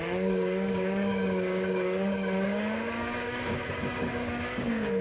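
Toyota Corolla AE86 engine revving hard in first gear while a bare aluminum wheel rim with no tire spins in place on the asphalt, grinding and scraping the metal away into shavings. The engine note rises about half a second in, holds high and steady, and drops near the end.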